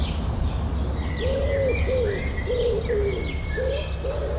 Kirchmöser Ost - village ambience
Kirchmöser, quiet village ambience heard in a garden, kids playing in a distance
(Sony PCM D50, Primo EM272)